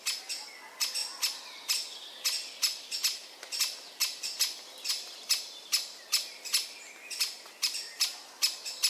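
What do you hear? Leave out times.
Great spotted woodpecker nestling calling from its nest hole.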